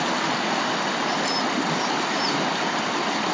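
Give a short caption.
River water rushing over rocks in shallow riffles: a steady, even wash.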